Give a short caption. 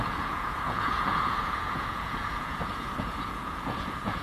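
ST44 (M62-class) diesel locomotive's two-stroke V12 diesel engine running steadily just after start-up, with a steady high whine over the roar.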